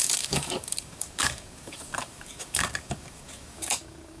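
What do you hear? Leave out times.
Plastic cosmetic tubes and sample packets being handled and piled together on a tabletop: crinkling of plastic packaging in short bursts.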